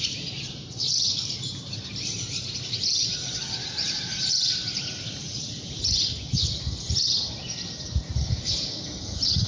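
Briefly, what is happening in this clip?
Small bird chirping.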